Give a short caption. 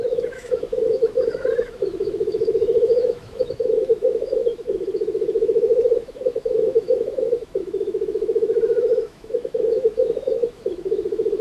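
Male black grouse lekking.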